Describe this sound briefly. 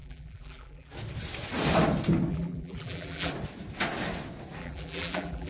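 Short straw hand broom sweeping the steel floor of a truck bed in irregular brushing strokes.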